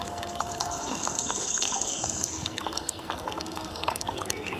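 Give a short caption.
Water pouring and trickling steadily from a small model pump's hose outlet into a shallow plastic tray.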